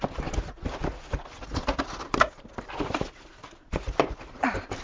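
Cardboard box and packaging being handled: irregular knocks, scrapes and rustles, with a few short squeaks, as flaps are bent and parts are pulled out of the box.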